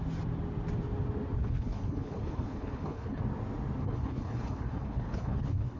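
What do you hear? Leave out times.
Steady low rumble of a car driving, heard from inside the cabin.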